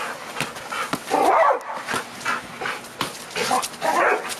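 A dog barking and whining, with the sharp slaps of a volleyball being hit and caught several times.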